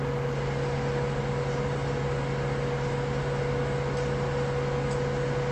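Steady low hum with a faint higher tone and an even hiss under it: background noise of the recording, with no distinct event.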